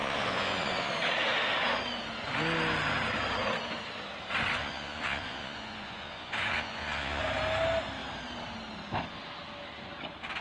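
Massey Ferguson tractor's diesel engine running while its hydraulic tipping trolley dumps a load of soil, with the rush of earth sliding out and several sharp knocks. The engine note rises and falls, and the sound fades toward the end as the trolley empties.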